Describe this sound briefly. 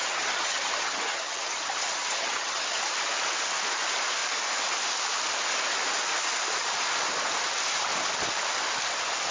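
Whitewater river rapids rushing and splashing steadily, heard up close from a kayak running through them.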